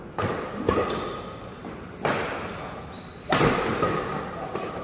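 Badminton rackets hitting a shuttlecock in a doubles rally: five sharp hits, with echo trailing each in a large hall. Between hits come short high squeaks, typical of sports shoes on the court floor.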